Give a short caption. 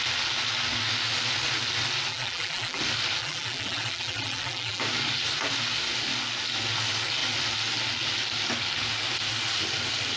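Chicken leg pieces sizzling steadily as they fry in hot oil in a kadai, with a spatula scraping and knocking against the pan.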